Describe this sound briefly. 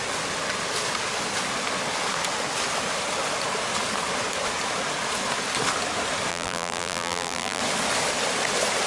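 Shallow rocky stream rushing and splashing over stones, a steady hiss of water that grows gradually louder as it is approached.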